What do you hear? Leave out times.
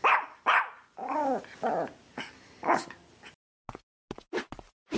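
A dog barking in a string of short calls, several falling in pitch.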